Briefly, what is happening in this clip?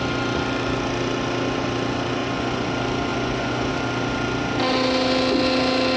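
Hydraulic system running a freshly rebuilt Howa HH36C 8 hydraulic rotary actuator under test, with a steady hum.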